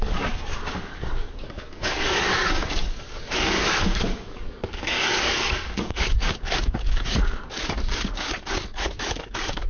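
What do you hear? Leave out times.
Kansept Model 6 folding knife slicing strips off a sheet of cardboard, each cut a short rasping scrape of steel through corrugated board. A few longer drawn cuts come first.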